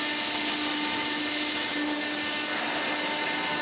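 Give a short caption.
CNC router spindle driving a tapered engraving bit into a marble slab under a water coolant stream: a steady machine hum and whine with a constant grinding hiss from the cutting.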